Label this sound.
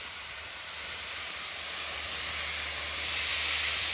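steam locomotive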